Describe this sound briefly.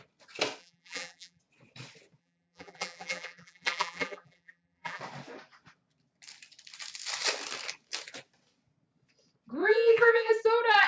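Foil wrappers of Upper Deck hockey card packs crinkling and tearing open, with cards being shuffled, in quick irregular crackles and rustles.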